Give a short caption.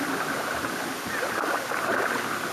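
Kayak paddle strokes in calm seawater: the blade dipping and pulling through the water, with irregular small splashes and drips and water lapping against the hull.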